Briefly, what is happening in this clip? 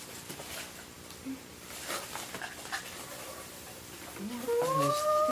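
Light clicks and rustles of toy packaging being handled.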